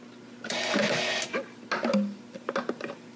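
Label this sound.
label dispenser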